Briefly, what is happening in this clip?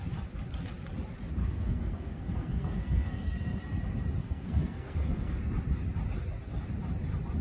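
Long Island Rail Road M7 electric multiple-unit train approaching, a low steady rumble of wheels on track. A high squeal comes and goes several times.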